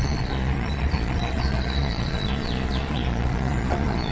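Large diesel wheel loader with a fork attachment running as it drives across dirt: a steady low engine drone. Faint bird chirps come through in the middle.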